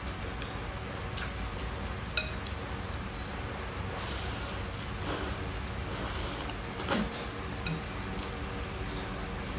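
Noodles being slurped from bowls of soup, a few short slurps through the middle, with light clinks of chopsticks and spoons against ceramic bowls over a steady low hum.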